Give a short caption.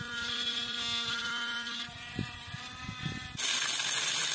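Small electric motor of a toy borewell drilling rig running as it turns the drill rod in a water-filled hole: a steady whine.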